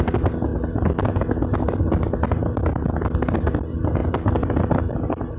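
Motorboat under way: a steady engine drone under a dense, irregular run of knocks and slaps.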